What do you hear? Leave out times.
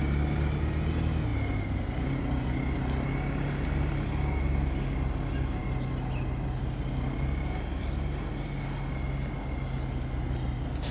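A small ATV engine runs steadily as the quad pulls away and drives off.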